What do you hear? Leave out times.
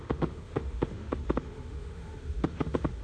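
Aerial fireworks shells bursting in a rapid, continuous series of sharp bangs and crackles over low booms.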